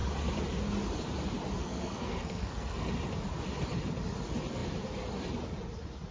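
A pair of Class 444 Desiro electric multiple units passing at speed: a steady rush and rumble of wheels on rail as the carriages go by, fading near the end as the rear of the train draws away.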